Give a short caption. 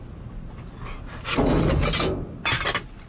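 Rummaging through a dumpster: plastic trash bags rustling, with objects clinking and knocking against each other in several bursts.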